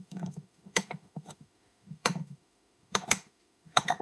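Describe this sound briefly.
Metal fork mashing firm, not-quite-room-temperature butter in a ceramic bowl.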